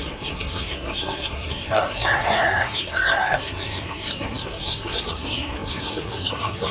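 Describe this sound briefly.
Many chicks peeping at once in a steady chorus of short, high, falling cheeps.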